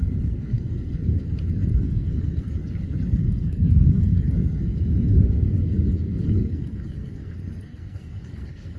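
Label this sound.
thunderstorm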